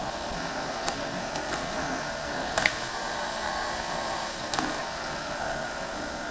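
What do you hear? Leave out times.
Electric heat gun running steadily, its fan and heater whirring, with occasional crinkles and clicks of vinyl wrap film being handled.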